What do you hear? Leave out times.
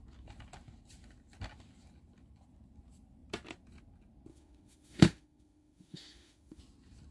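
Disc cases being handled: scattered light clicks and taps.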